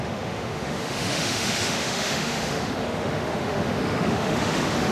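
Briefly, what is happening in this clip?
Ocean surf breaking and washing over a boulder rock wall, with wind buffeting the microphone.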